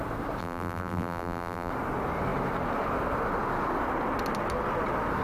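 Steady rumble of wind and rolling noise from riding a bicycle, picked up by an action camera's built-in microphone, with a short run of clicks about four seconds in.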